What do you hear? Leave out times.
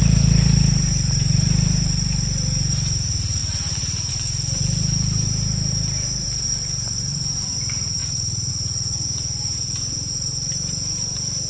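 Insects droning steadily at a single high pitch, as cicadas or crickets do.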